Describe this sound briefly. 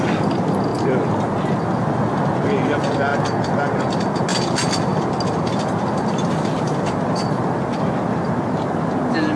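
Indistinct voices over steady outdoor background noise.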